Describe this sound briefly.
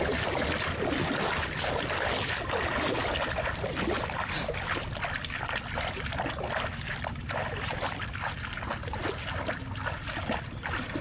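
Water sloshing and splashing around a person's legs as he wades through shallow water, in an irregular run of strides.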